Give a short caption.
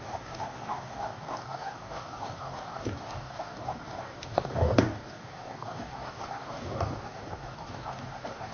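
A silicone whisk beating chocolate pudding mixture in a pot.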